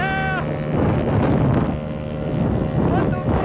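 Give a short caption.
Honda Metro scooter's big-bore 81 cc four-stroke engine pulling at full throttle from a standing start.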